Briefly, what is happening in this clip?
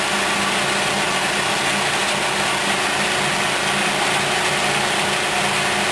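Crushing machine running steadily, a continuous mechanical noise with a steady hum, as it grinds material into small granules.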